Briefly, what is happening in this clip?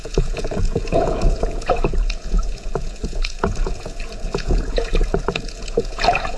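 Underwater ambience picked up through a camera housing mounted on a speargun: a steady rush of water with many scattered crackling clicks.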